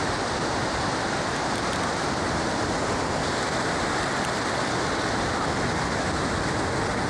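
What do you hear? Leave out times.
Steady rushing noise of surf washing over a sandy beach.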